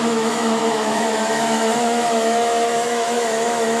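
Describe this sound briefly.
Dodge Ram diesel pickup pulling a sled at full throttle.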